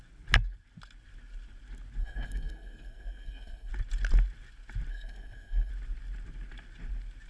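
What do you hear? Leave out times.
Wind rumbling on the microphone of a downhill mountain bike descending a dirt trail at speed, with knocks and rattles from the bike over bumps.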